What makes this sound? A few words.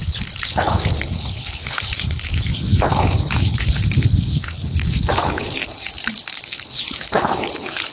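water tap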